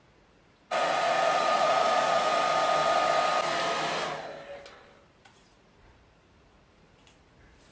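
Hand-held hair dryer switched on about half a second in, blowing with a steady whine over a rushing hiss for about three seconds, then switched off and winding down.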